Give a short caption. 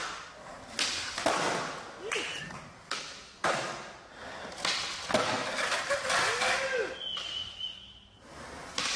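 Skateboard doing flatground tricks on smooth concrete: wheels rolling, with about a dozen sharp pops of the tail and clacks of the board landing, echoing in a large hall.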